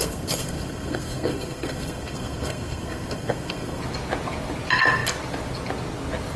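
Close-up mouth sounds of someone chewing a forkful of stir-fried noodles, meat and broccoli, with small wet clicks. About four and a half seconds in there is a brief, louder clink with a ringing tone, from the fork on the plate.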